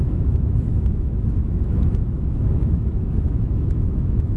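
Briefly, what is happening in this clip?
Cabin noise of an Airbus A340-300 on takeoff: its four CFM56-5C engines at takeoff thrust heard through the fuselage as a loud, steady low rumble, as the aircraft lifts off the runway and climbs.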